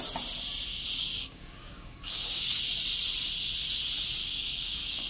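Toy kitchen faucet giving a hissing running-water sound, cutting out for under a second about a second in, then running again until it stops abruptly at the end.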